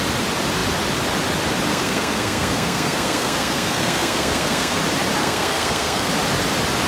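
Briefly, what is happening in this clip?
Kegon Falls and the rocky rapids below it: a steady, even rush of falling and tumbling water.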